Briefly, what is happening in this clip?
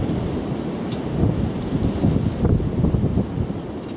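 Strong gusting wind buffeting the microphone in irregular surges, over the steady noise of an Antonov An-124's four turbofan engines as it lands.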